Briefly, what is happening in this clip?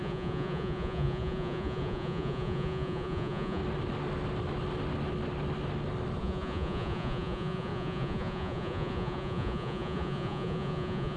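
Motorcycle engine running steadily at cruising speed, with wind and road noise.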